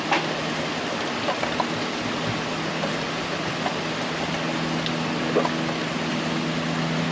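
Steady hiss of rain falling in a summer storm, with a few louder drops ticking close by, the sharpest about half a second in and about five and a half seconds in. A faint low steady hum comes in about four and a half seconds in.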